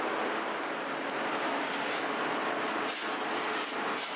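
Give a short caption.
Steady noisy hum of bakery equipment running.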